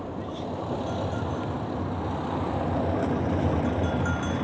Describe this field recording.
On the road to Iztuzu Beach there are a plenty of places to stop to enjoy the amazing view. Here a herd of goats is herded along the path. (Recorded w/ AT BP4025 on SD633)